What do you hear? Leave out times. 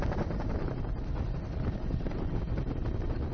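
UH-1 Huey helicopter in flight, heard from inside its open cabin: the two-blade main rotor makes a rapid, even thumping over a low engine rumble, with wind buffeting the microphone through the open door.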